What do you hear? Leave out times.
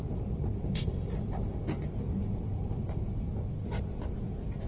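Light clicks and rustles of plastic-insulated electrical wire being handled and pushed into a plastic junction box, scattered irregularly over a steady low hum.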